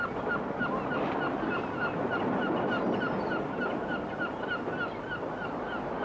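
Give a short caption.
Sea surf washing in a steady rush.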